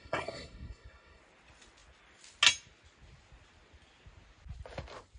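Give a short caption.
Scattered clinks and knocks of a metal level and hand tool against concrete blocks being set level.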